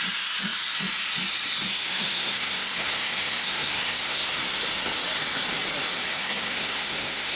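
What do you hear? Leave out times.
BR Standard Class 4 2-6-4 tank locomotive 80072 pulling a train away under a cloud of steam: a loud, steady hiss of escaping steam.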